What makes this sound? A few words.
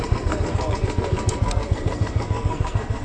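motorcycle engine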